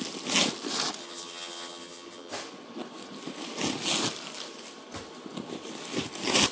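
Packing stuffing crinkling and rustling as it is pulled out of a new leather handbag, in several separate bursts.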